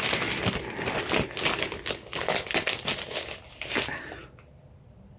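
Clear plastic wrapping and tissue paper crinkling in irregular crackles as a wrapped tube of shower gel is handled and unwrapped. The crinkling stops nearly four and a half seconds in.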